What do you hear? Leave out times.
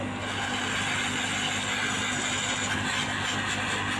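Hot air gun blowing on a phone's frame to warm it before gluing.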